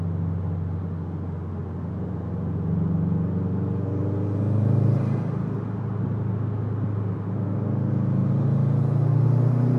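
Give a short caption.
A 2011 Subaru WRX's turbocharged 2.5-litre flat-four, with a COBB intake and Stage 1 tune, heard from inside the cabin under hard acceleration. The engine note rises with revs and drops at each gear change, and this happens several times, with a brief rush of air at the shifts from the bypass valve.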